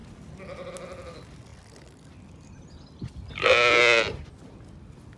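Zwartbles lambs bleating twice: a softer bleat about half a second in, then a loud, wavering bleat about three and a half seconds in.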